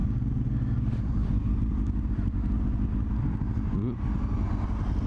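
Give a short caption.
Honda Hornet motorcycle engine running under the rider.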